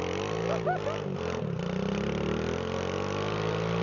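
Pit bike engine held at high revs, the pitch wavering up and down a little, while the rear wheel spins in soft dirt and throws it out behind.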